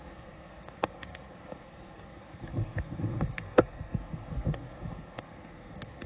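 Wood campfire crackling: scattered sharp pops over a steady hiss, with a muffled low rumble for a couple of seconds near the middle.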